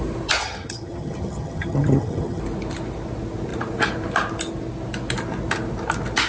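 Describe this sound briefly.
Irregular plastic clicks and small snaps as a third-generation iPod's case is pried apart with plastic opening tools.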